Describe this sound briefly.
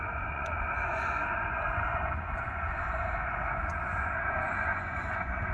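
Amateur HF radio receiver audio from the transceiver's speaker: a station's reply on single-sideband, a faint, hard-to-make-out voice in steady narrow-band static.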